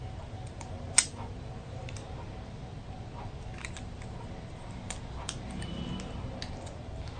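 Small plastic clicks and taps from a guide comb being handled and fitted onto a cordless hair trimmer, with one sharper click about a second in and a few fainter ones later.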